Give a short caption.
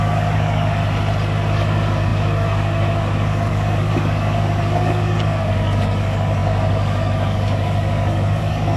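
Kubota DC70 combine harvester's diesel engine running steadily, with a fainter higher whine that drifts up and down in pitch.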